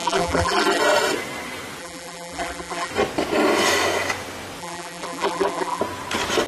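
Silk thread drawn through 11-count cross-stitch fabric three times, each pull a soft rasping swish of about a second, with small ticks in between.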